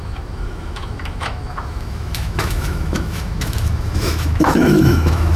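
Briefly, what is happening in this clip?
Light metallic clicks and clinks of a hand wrench and steel bolts and locking nuts as the handle bolts of a snowblower are undone.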